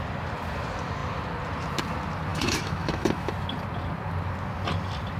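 A few sharp clinks of hand tools and parts against the engine, a quick cluster near the middle and one more at the end, over a steady low hum.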